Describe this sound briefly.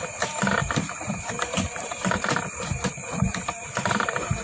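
Irregular light clicks and taps from a coil-winding jig as copper wire is wound onto a transformer bobbin.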